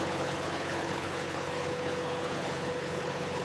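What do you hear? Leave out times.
Caterpillar D343 turbocharged six-cylinder diesel engine of a 250 kW generator set running steadily and loud.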